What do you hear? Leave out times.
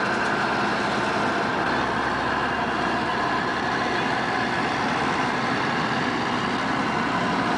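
Diesel engines of road-paving machinery, a Caterpillar motor grader among them, running steadily with a dense hum of engine tones.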